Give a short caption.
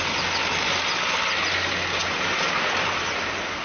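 Outdoor roadside ambience.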